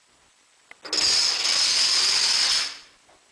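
Rows of plastic dominoes toppling in a chain on a wooden table: a dense clatter that starts suddenly about a second in, runs for nearly two seconds and dies away. The tail of an earlier chain fades out at the start.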